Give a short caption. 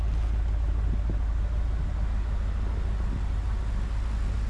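Pickup truck driving on snowy roads: a steady low rumble of engine and road noise.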